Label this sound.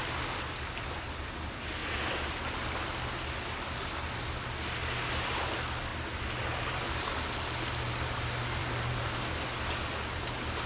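sea waves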